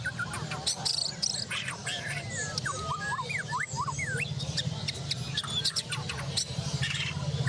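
Many caged songbirds singing at once, Borneo white-rumped shamas (murai batu) among them: quick rising and falling whistles, chirps and sharp ticking notes over a steady low hum.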